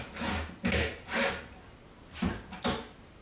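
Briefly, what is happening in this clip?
Irregular wooden knocks and clatter with a few short scrapes, wood being handled. About a dozen separate knocks.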